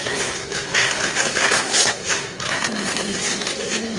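Scissors snipping through a sheet of printer paper, with the paper rustling as it is turned and cut along a curve.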